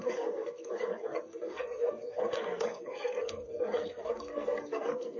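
A spoon stirring hot milk atole in a stainless steel pot, knocking and scraping against the pot's sides and bottom with irregular strokes a few times a second. The pot is stirred constantly so the blended crackers don't stick to the bottom.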